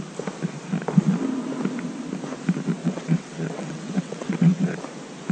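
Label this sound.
footsteps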